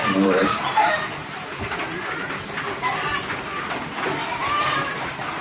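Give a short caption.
Indistinct voices in the background.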